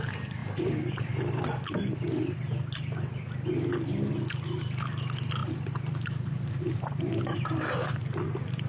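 A person chewing food close to the microphone, with wet mouth clicks and lip smacks every second or so. A faint steady low hum lies underneath.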